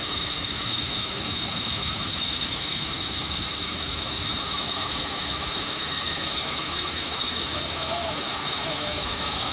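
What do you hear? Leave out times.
Large sawmill band saw cutting through a crooked mahogany log: a steady high hiss with a constant thin whine over it.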